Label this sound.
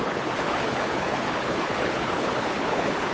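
stream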